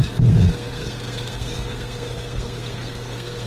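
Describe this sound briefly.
Steady low electrical hum.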